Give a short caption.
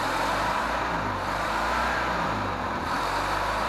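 Briggs & Stratton 18 hp OHV twin engine of a homemade surface-drive mud motor running steadily, not yet warmed up after starting.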